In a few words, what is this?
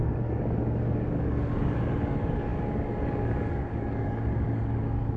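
motorboat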